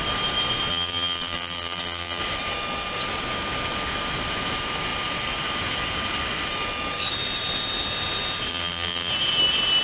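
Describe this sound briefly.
Mini lathe running while a carbide tool turns down mild steel round stock: a steady high motor and gear whine over a hiss, shifting pitch a few times.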